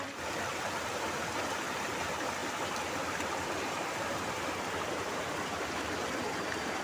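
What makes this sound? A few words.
river water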